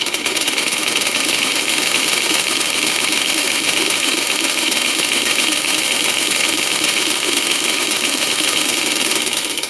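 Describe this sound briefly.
Sewing machine running steadily, stitching a seam through layered cotton fabric.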